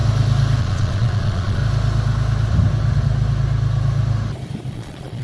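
Boat engine running steadily with a low, even hum as the boat churns out through the channel. About three-quarters of the way through it cuts to a much quieter wash of wind and water.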